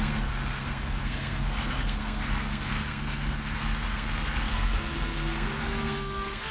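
Engine of a Suzuki off-road vehicle running steadily at low speed in a low gear, with wind and tyre noise over it.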